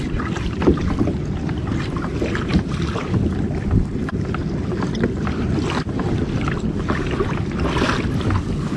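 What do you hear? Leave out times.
Pedal drive of a fishing kayak being pedaled: a steady low rumble of the drive and hull in the water.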